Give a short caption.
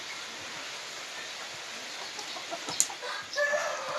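Young Gilan chickens clucking.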